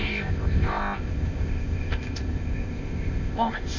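Steady low rumble of a moving tour coach's engine and road noise, heard inside the cabin. Brief snatches of a voice come in the first second and again near the end.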